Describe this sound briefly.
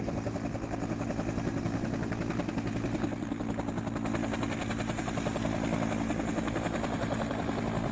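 Bell UH-1J utility helicopter.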